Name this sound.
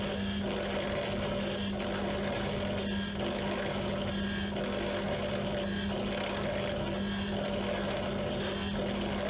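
drill press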